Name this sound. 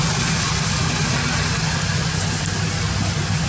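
vehicle engine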